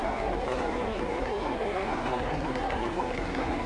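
Vintage subway train running at speed through a tunnel, heard from inside the car: a loud, steady noise of wheels on rails that does not let up.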